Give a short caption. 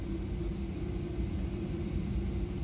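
Airliner cabin noise just after landing: a steady low rumble of engines and wheels with a steady hum over it as the plane rolls along the runway and taxis.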